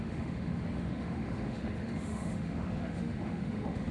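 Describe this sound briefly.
Steady, loud drone inside a parked Airbus A321 cabin: a low hum holding a few steady tones, with faint passenger chatter underneath.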